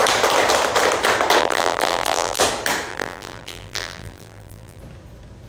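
Several people clapping hands, a dense patter of quick claps that dies away about three to four seconds in.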